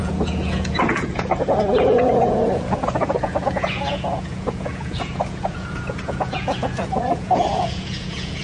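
Chickens clucking on and off, a mixed flock of roosters and young pullets, with a sharp click about a second in and a steady low hum underneath.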